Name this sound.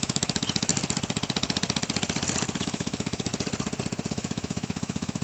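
boat engine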